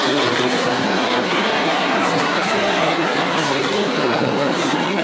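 Loud, steady jet noise of an F-35 fighter flying overhead, from its single afterburning turbofan engine.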